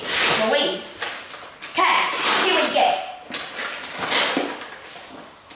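Children talking indistinctly over several short bursts of crinkling and rustling gift-wrapping paper, fading toward the end.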